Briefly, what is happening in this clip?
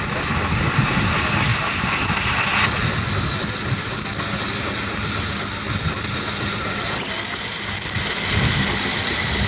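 Case steam traction engine running with a low, uneven rumble, heard through a steady hiss from a badly worn magnetic film soundtrack.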